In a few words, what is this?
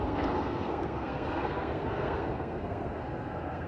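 jet airplane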